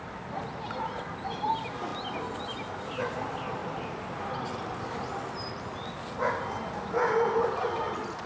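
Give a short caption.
A dog barking in short single barks, on and off.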